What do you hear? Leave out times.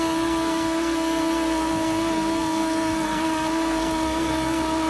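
Quincy rotary screw air compressor running with a steady whine over a hum.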